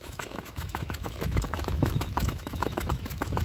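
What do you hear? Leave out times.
Hooves of ridden horses clip-clopping on a dirt road in a quick, uneven patter, over a low rumble.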